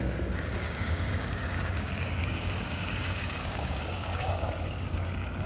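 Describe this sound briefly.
A small drift vehicle sliding across asphalt, with tyre noise and wind rushing on the microphone.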